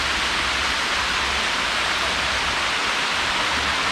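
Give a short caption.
Steady rushing of Sherman Falls, a curtain waterfall, and Ancaster Creek, heard as an even hiss of falling water. A low rumble comes and goes underneath.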